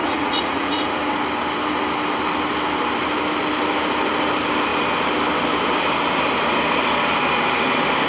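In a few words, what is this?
truck engine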